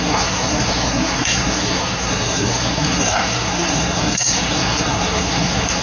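Chopsticks stirring ramen noodles and toppings through iced broth in a stainless steel bowl: soft wet squishing with a few light clicks, the sharpest about four seconds in, over a steady low hum.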